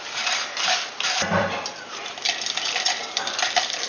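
Light scraping, clinking and rattling of dry whole spices and dried red chillies, stirred with a wooden spoon in a pan and tipped into a steel mixer-grinder jar. There is a brief low thump about one and a half seconds in.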